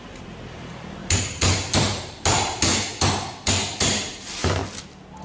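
Hammer striking the handle of an open-end wrench about ten times, roughly three blows a second, each a sharp metal-on-metal hit with a short ring. The blows are shocking loose a seized, very tight part of a hand-turned faucet that would not come undone by turning.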